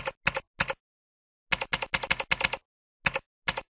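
Computer keyboard typing: about a dozen keystrokes, three spaced ones, then a quick run of about seven, then two more, with dead silence between them.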